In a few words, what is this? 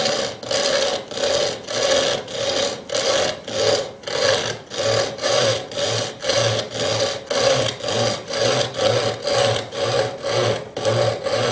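coping saw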